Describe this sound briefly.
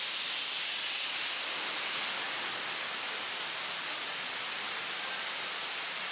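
Steady rushing of falling water, like a waterfall, loud and even throughout.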